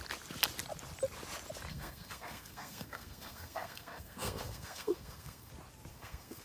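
Five- to six-week-old Labrador puppies close to the microphone: faint pawing and scuffling with a few brief little whimpers.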